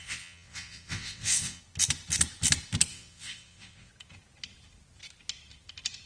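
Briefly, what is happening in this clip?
Hand screwdriver turning screws into a plastic power-tool housing.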